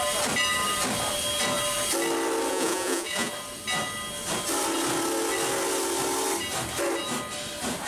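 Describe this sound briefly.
Steam locomotive Canadian National 89 hissing steam as it moves.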